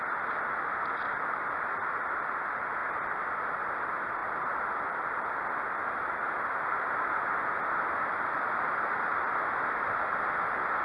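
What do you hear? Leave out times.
Steady, even rushing noise of wind and surf on an open sandy beach, with no distinct waves or strokes.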